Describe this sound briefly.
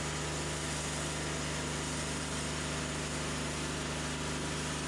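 Wood-Mizer LT40 Wide band sawmill running steadily as its engine-driven sawhead travels along a timber, with a constant engine hum under the hiss of the band blade.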